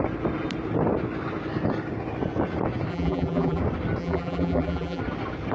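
Steady drone of a ship's engines heard from the open deck, with wind gusting on the microphone in short irregular bursts.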